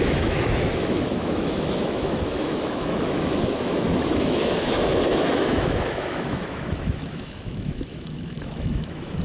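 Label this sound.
ocean waves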